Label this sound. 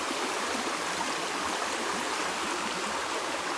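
stream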